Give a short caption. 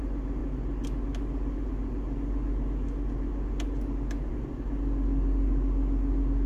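Steady low rumble of a running vehicle with a faint steady hum, and a few light clicks scattered through.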